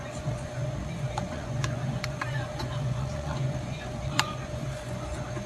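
Ceramic flat iron being worked through long hair: a handful of sparse light clicks, one to two seconds apart, over a steady low hum.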